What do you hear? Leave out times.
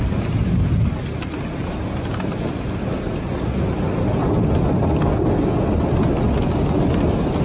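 Steady rain.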